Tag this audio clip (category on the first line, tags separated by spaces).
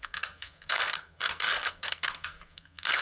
Sound effects > Objects / House appliances
squeaking plastic toy Rubiks creaking scratch